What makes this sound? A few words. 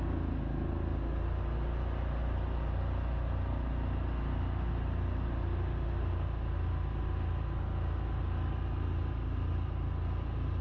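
boat motor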